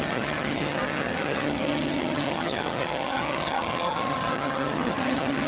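Autograss single-seater race cars running on a dirt track, their engine notes slowly rising and falling in pitch as they accelerate and lift off.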